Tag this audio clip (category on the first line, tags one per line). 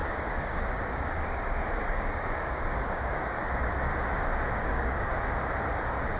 Soundscapes > Nature
meadow
alice-holt-forest
natural-soundscape
nature
field-recording
raspberry-pi
soundscape
phenological-recording